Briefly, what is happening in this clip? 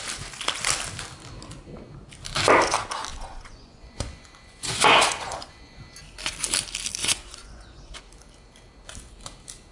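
Chef's knife working red onions on a wooden cutting board: the dry papery skins crackle and tear as they are trimmed and peeled.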